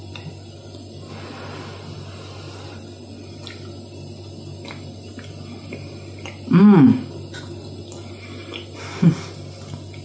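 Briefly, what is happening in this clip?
A woman eating a spoonful of rice pudding, mostly quiet.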